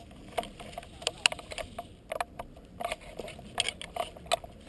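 Handling and movement noise: about a dozen irregular clicks and crackles, spaced unevenly, from a player shifting with a replica M4 rifle carrying the camera among dry scrub. They are not the even rapid run of an airsoft gun firing.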